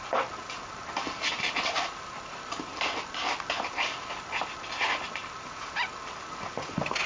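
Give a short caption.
Kittens scrambling about a cardboard box.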